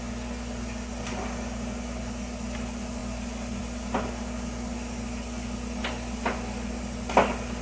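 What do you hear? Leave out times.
Metal spoon clicking and scraping against a foil pie pan while sweet potato pie filling is spread into the crust.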